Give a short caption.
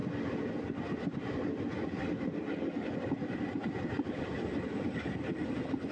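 Express passenger train running at speed, heard from a coach window: a loud, steady rush of wheels on the track with a dense, continuous rattle.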